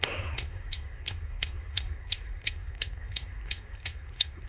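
Chrome steel balls of a 7-ball Newton's cradle clicking as the end ball strikes the row, sharp metallic clicks at a steady beat of about three a second.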